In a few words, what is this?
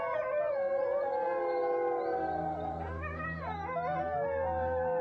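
howl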